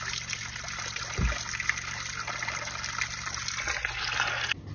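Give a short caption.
Spring water trickling and splattering as it runs off a rock.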